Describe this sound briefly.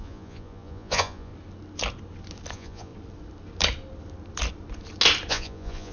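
Hands squishing and poking slime, giving irregular sharp pops and clicks.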